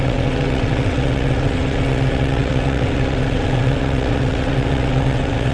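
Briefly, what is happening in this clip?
Pressure washer's engine running steadily at an even pitch while the wand sprays soap onto a combine.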